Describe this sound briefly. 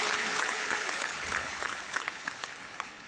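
Audience applauding.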